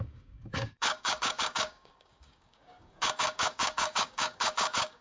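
Airsoft rifle firing two bursts of rapid shots at about seven a second: a short burst of about six shots, then, after a pause, a longer burst of about a dozen.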